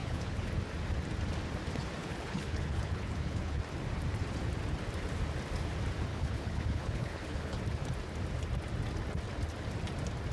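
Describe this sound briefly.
Heavy rain falling steadily on a boat's deck and the water around it: an even hiss with scattered sharp drop hits and a low steady rumble underneath.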